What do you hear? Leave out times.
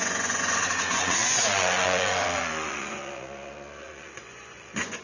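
2012 Yamaha YZ250 two-stroke motocross bike riding past in first gear.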